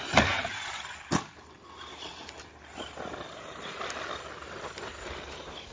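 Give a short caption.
Electric RC desert truck driving over grass and dirt, its motor and tyres making a hissing run that rises and falls.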